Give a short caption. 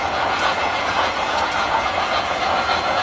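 Tinplate toy train running on its track.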